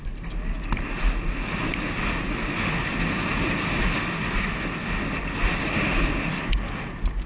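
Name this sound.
wind noise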